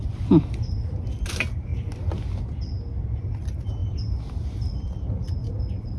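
Hands picking flower stalks from among succulents: a sharp snap or click about one and a half seconds in and another near the end, over a low steady rumble. A brief low sound that falls in pitch about half a second in is the loudest moment. Short high chirps repeat about once a second throughout.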